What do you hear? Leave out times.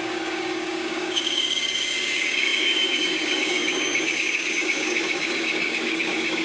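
Beaver 3300 bandsaw with a 1.5 hp motor and a 3-tooth-per-inch blade.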